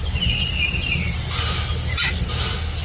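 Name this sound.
babbler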